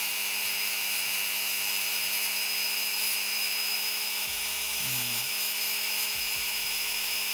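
A Dremel rotary tool running steadily with a constant motor whine as its ball burr grinds through eggshell, thinning the shell down to the membrane beneath.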